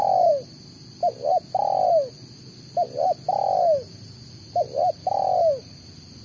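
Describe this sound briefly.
Decoy spotted dove (tekukur) cooing.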